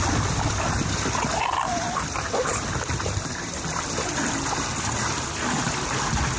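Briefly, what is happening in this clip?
Steady trickling and splashing of hot tub water spilling over into the pool, with an English bulldog grumbling and whining now and then as it struggles at the edge.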